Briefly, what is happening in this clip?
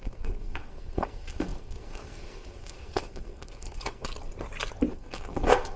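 Close-miked chewing and biting with frequent crunches and sharp mouth clicks: a person eating rice, fried sausage and dried fish by hand.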